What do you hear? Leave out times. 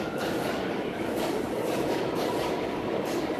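NYC Subway R179 train pulling out of an underground station and passing close by: a loud rumble of the cars with the rapid clacking of wheels over rail joints.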